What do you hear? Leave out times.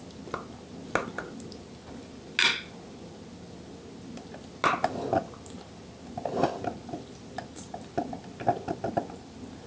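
Serrated knife cutting into eggplant parmigiana and knocking and scraping on the bottom of a glass baking dish.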